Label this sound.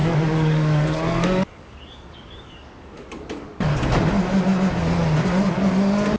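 car engine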